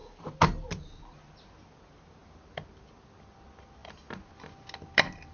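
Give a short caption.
Metal parts of a hand drill's gear housing being handled and taken apart: sharp metallic clicks and knocks as the steel bevel gears and shaft shift and strike against the cast housing.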